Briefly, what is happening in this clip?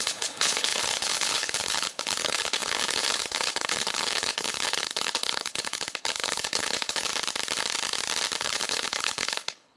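Kimbolton Poison Ivy battery of fountains spraying sparks: a steady hiss with crackling.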